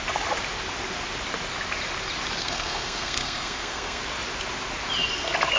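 Steady rush of a shallow stream flowing, with splashing near the end as a hooked trout thrashes at the surface.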